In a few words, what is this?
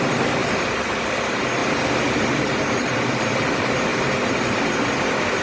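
fire truck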